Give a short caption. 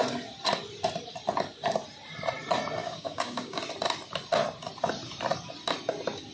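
Screwdriver turning a screw terminal on a plastic relay socket to clamp a wire: a run of small, irregular clicks and scrapes.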